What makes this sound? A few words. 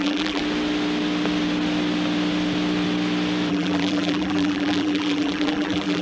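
radio static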